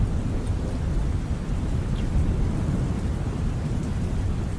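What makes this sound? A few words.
rain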